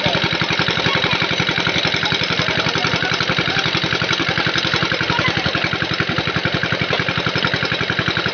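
A small engine running steadily at a constant speed, with an even, fast thumping of about ten beats a second.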